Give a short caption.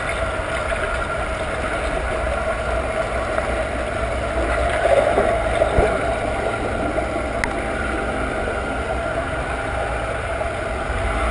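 Muffled underwater water noise heard through a GoPro's waterproof housing.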